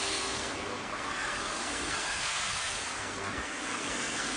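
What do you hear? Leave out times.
Outdoor street ambience: a steady wash of noise with faint, distant voices.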